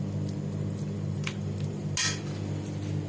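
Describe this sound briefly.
Metal bowl and pot clinking and knocking now and then as cooked meat is shredded by hand in the bowl.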